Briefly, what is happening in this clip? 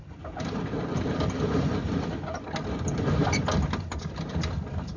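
Strong wind gusts buffeting a small fiberglass travel trailer, heard from inside. Two long surges of rushing wind noise come in quick succession.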